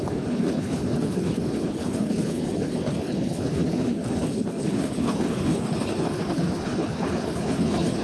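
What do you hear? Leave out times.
Kalka–Shimla narrow-gauge toy train running, a steady rumble of wheels on the track heard from aboard.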